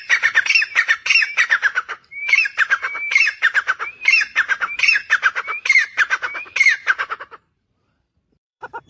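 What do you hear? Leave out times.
Grey francolins calling.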